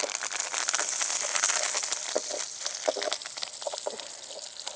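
Fresh curry leaves sizzling in hot oil with frying dals, mustard and cumin seeds, the tempering for a chutney, with scattered crackles. The sizzle is loudest as the leaves go in and eases off over the next few seconds.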